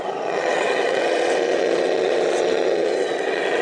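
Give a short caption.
Radio-controlled semi truck's engine sound.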